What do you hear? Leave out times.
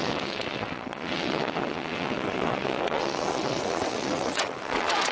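Cagiva W16 motorcycle's single-cylinder engine running while riding along a dirt road, largely covered by heavy wind noise on the microphone.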